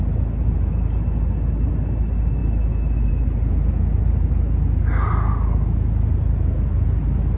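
Steady low outdoor rumble, with one short, sharper sound about four and a half seconds in.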